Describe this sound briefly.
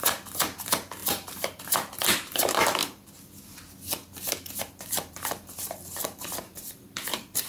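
A tarot deck being shuffled by hand.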